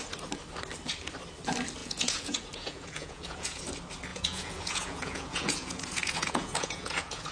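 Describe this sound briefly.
Close-up eating sounds: wet chewing and gnawing of meat off a chicken leg bone, with many small clicks of chopsticks and dishes.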